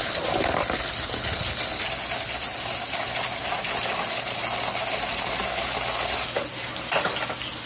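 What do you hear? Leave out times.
Water streaming down plastic rain-gutter channels with a steady rushing hiss, broken by a few sharp knocks of wooden balls striking the gutters as they ride the flow.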